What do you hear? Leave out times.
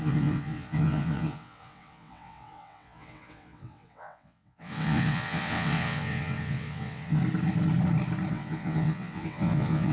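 Corded electric jigsaw cutting through an MDF sheet, the blade sawing steadily.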